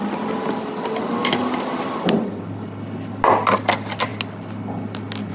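Steel tools and small engine parts clinking and knocking against each other as oil nozzles are unscrewed from a diesel engine block during teardown. The clinks are scattered and sharp, the loudest about halfway through, and a faint steady low hum comes in partway.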